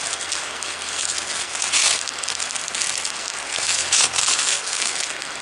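Thin plastic bags crinkling softly as a cat shifts among them, with two louder crackles about one and a half and four seconds in.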